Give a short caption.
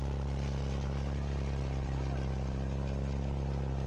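Farmtrac 6055 tractor's diesel engine running loud and steady at constant revs while hauling an implement through sand.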